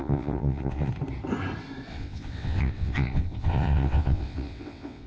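Rustling and handling noise, with a few sharp knocks, as a power lead and its plug are handled against the back of a portable fridge freezer. The clearest two knocks come close together a little past the middle.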